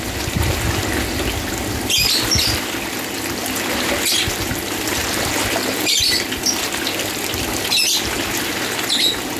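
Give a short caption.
Water splashing and churning from a dense mass of catfish thrashing at the surface of a crowded pond.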